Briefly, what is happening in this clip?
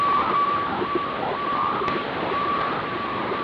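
HF weather-fax (radiofacsimile) signal from a Grundig 750 shortwave receiver in upper sideband: a steady tone near 1 kHz that keeps breaking into short dashes, over a constant hiss of static with the odd faint crackle.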